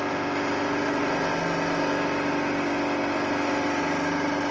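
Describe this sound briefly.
Wei Jie WJ-30P thread winding machine running steadily, its electric motor humming at a constant speed as it winds embroidery thread onto cones.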